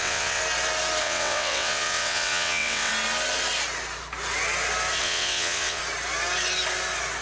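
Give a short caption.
Small-bar chainsaw cutting wood at high revs, its pitch rising and falling as it bites. The throttle drops off briefly several times between cuts.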